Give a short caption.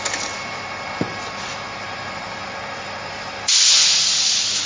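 Electric arc welding on steel.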